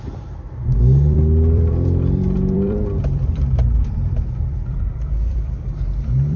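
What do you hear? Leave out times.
Steady low drone of a vehicle's engine and tyres, heard from inside the cab while driving slowly on a snow-covered road.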